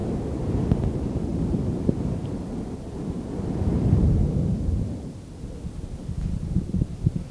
Clean Ocean Waves Foley
I created this foley by smoothly touching the microphones windshield!
It works perfectly!
Hope you find it useful!
beach, coast, coastal, sea, seaside, shore, surf, water, wave, waves